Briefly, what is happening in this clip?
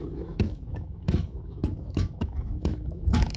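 A small hatchet chopping thin kindling sticks on a wooden block.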